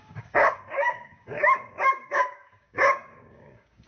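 Young yellow Labrador barking in a run of about six short, high-pitched barks, then falling quiet. He is barking at a marrow bone on the floor that he is wary of and doesn't know what to do with.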